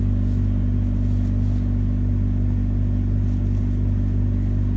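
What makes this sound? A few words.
machine hum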